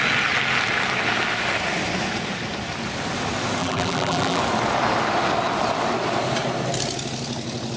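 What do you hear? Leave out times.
Several cars driving past one after another, the engine and tyre noise of each swelling as it nears and fading as it goes away.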